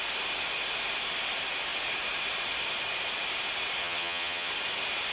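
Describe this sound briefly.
Aircraft engines heard inside the cockpit in flight: a loud, steady rush with several high whining tones that never change.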